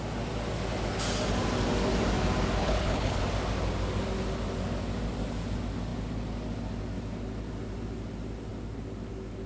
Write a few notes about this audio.
A big street cleaning truck passing by in the night.